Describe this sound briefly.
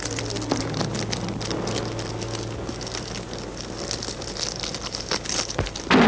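Soft crackling and clicks.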